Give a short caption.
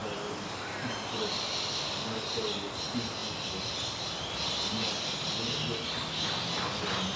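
Insects droning steadily at a high pitch.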